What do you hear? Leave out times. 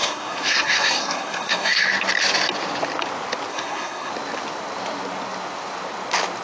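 Camera handling noise.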